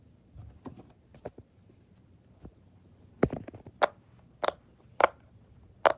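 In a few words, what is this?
fidget toy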